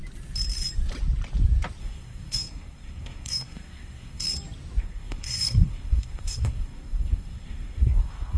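Spinning fishing reel clicking with a metallic ring, short ticks roughly once a second as the reel is worked, over a low rumble of wind on the microphone.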